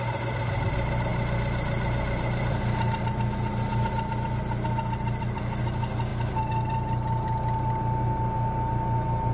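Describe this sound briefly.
Manual metal lathe running with a steady motor hum and whine, turning a block of foam as the cutting tool shapes it into a dumbbell.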